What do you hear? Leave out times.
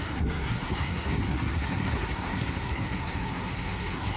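Single-cylinder engine of a two-wheel walking tractor (power tiller) running steadily with a fast low chugging.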